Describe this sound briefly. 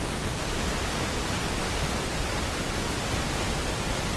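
Steady, even hiss with no rhythm, breaks or distinct events.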